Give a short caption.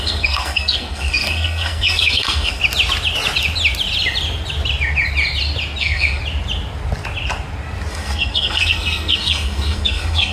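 Young chicks and ducklings peeping.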